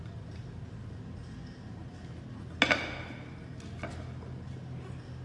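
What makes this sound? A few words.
clink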